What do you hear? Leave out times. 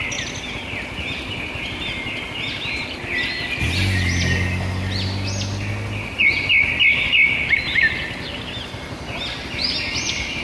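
Birds singing in about six bouts of quick, repeated high notes over a steady outdoor background.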